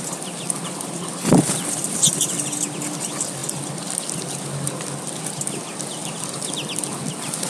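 American goldfinches at a seed feeder: a single loud thump about one and a half seconds in as a bird lands on the feeder tray, with fine clicking of seed pecking and a few short high chirps after it.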